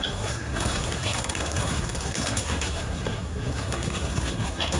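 Pigeons cooing and fluttering their wings over a steady low background rumble.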